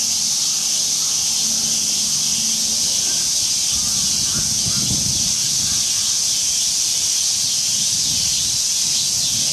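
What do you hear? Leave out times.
Cicadas singing in chorus, a steady high-pitched buzz, with a crow cawing now and then.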